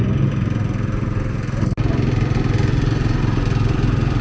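A small engine running steadily with an even, rapid beat, cut off for an instant about two seconds in.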